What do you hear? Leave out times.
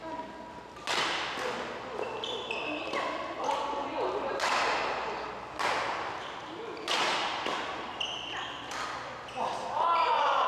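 Badminton rackets striking a shuttlecock in a rally.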